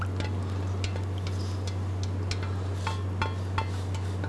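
Light, scattered metallic clicks and ticks of a saucepan rim and wire whisk against a stainless steel mixing bowl as hot puree is poured in, over a steady low hum.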